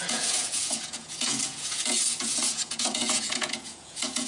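Metal pizza peel scraping and knocking against the stone deck of an Ooni Koda 16 pizza oven in several short, irregular strokes as a baking pizza is slid around and turned.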